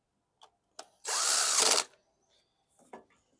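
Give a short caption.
Cordless DeWalt impact driver driving screws, in four short runs of its motor. The last two runs end in a brief, much louder burst as the screw seats. Faint clicks of handling follow.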